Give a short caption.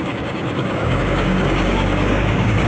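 Camper van on the move, heard from inside the cab: steady road and engine noise.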